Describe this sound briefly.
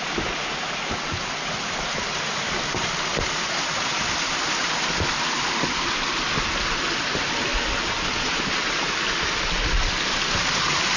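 Mountain stream rushing steadily, with a few light knocks here and there.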